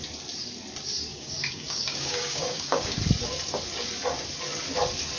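Crushed ginger and garlic frying in oil in a stainless steel karahi, a steady sizzle, as the garlic starts to turn light golden. A wooden spoon scrapes and taps the pan from about halfway through, with one dull knock a little past halfway.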